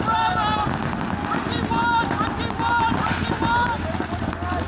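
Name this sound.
paintball marker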